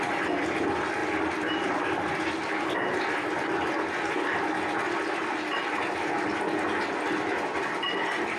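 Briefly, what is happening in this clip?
Water running steadily into a ceramic squat-toilet pan and its P-trap, washing out cement debris that blocks the trap, with a few faint clicks from work inside the outlet.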